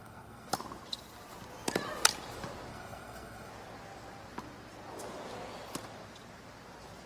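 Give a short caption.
Tennis rally on a hard court.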